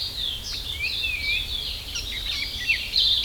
Soundscapes > Nature
birds dawn chorus Tsitsikamma South Africa
Early morning birdsong (around 5:00) at the Keurbos campsite in the Tsitsikamma wilderness in South Africa. I just put this outside my hut and left it unattended - as a result you can hear a lot of curious birds coming close to the recorder to check it out, making for some cool wing-flapping sounds. Recorded with Clippy EM272s on 19 January 2025.